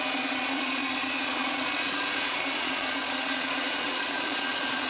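Citizen L20 CNC Swiss lathe powered up and running, giving a steady machine hum and whine made of several constant tones over a smooth rushing noise, with no change in pitch or level.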